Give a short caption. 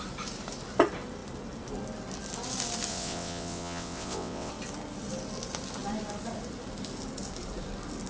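Food sizzling on a hot teppanyaki steel griddle where an okonomiyaki is frying.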